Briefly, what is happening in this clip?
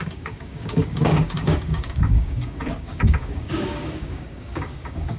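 Built-in laminated wooden cabinet doors on concealed hinges being opened and shut, a series of sharp knocks and clacks.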